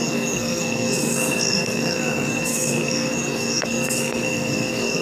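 Night insects chirping steadily: a continuous high trill with quicker pulsing chirps above it, over a faint low hum. Three short clicks come just after three and a half seconds in.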